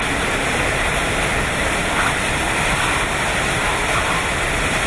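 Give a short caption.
Typhoon eyewall wind and driving rain: a loud, steady rush of wind noise, heavy in the lows, with the wind buffeting the microphone.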